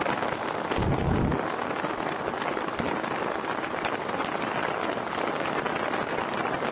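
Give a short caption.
Wind blowing over the microphone of a bass boat running at speed, over the rush of water along the hull.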